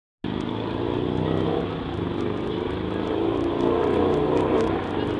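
Brief dead silence, then an abrupt start into steady outdoor noise with a motor vehicle engine running, its pitch drifting up and down.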